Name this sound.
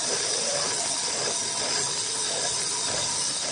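stone cutter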